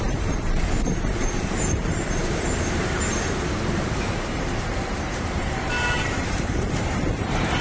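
Steady road and engine rumble of moving traffic, with a vehicle horn honking briefly about six seconds in and again a couple of seconds later.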